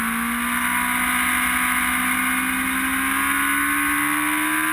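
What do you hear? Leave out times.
Onboard sound of a high-revving inline-four sport bike engine at speed, loud and steady, its note slowly rising and falling with the throttle.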